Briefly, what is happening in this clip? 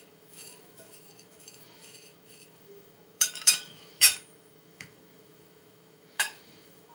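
A metal spoon clinks and scrapes against a ceramic plate while stirring salted, finely chopped greens and peppers, with sharp clinks coming at irregular intervals.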